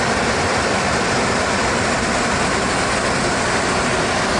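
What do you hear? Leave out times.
Steady rushing of a shallow rocky stream running over small rapids.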